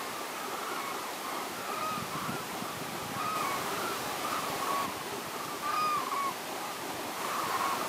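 A large flock of cranes calling together, mostly hooded cranes with white-naped cranes among them: many overlapping short calls that rise and fall, one after another without a break.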